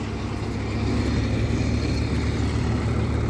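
Tractor engine running steadily under load, driving a tractor-mounted soil loader, with an even rush of loose soil pouring from the loader's chute into a steel trolley. A man's voice starts just before the end.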